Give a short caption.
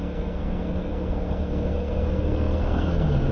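CFMoto 450 CL-C's parallel-twin engine running steadily as the motorcycle cruises along the road.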